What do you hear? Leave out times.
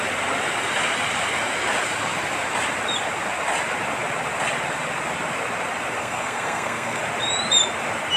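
Floodwater rushing across a street in a steady, turbulent flow.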